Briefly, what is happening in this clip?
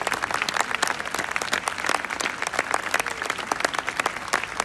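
Crowd applauding: dense, steady clapping from many hands with no pause.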